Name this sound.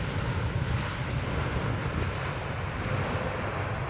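jet airliner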